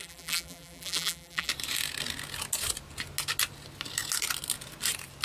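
Small scissors snipping through the thin plastic base of a water bottle: a run of short, sharp, irregular snips and clicks, a few a second, with a louder brief rustle of the plastic near the end.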